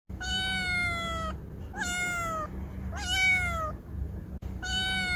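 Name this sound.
cat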